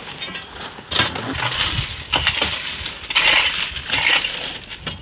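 Hand tools digging into sandy gravel: a handful of separate scrapes and knocks of hoe and shovel blades into sand and stones, the loudest about three and a half seconds in.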